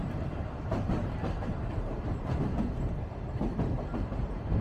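Sagano Romantic Train running along the track: a steady low rumble with irregular clacks of the wheels over the rails.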